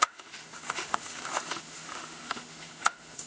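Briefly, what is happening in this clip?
Pages of a Lyman shotshell reloading handbook being leafed through: light paper rustling and scattered ticks.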